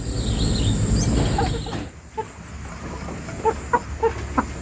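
Chickens clucking: a handful of short clucks in the second half, over a steady background hiss.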